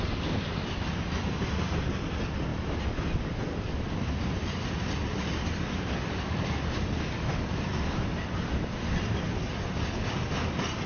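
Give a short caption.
Freight train of railway tank cars rolling past, loud and steady, its wheels clattering over the rail joints.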